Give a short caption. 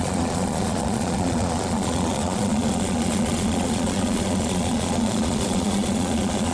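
Big-block Chevy V8 with a wild cam and open exhaust idling, blipped by hand at the carburetor's throttle linkage.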